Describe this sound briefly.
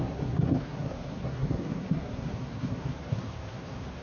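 Steady rain falling, with rolling thunder.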